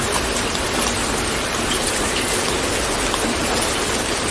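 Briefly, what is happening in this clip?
Steady heavy rain with distant thunder.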